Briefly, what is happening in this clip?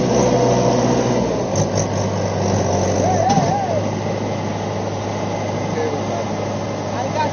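Mahindra 475 DI tractor's diesel engine running under load as it strains to pull a sand-laden trolley out of soft ground.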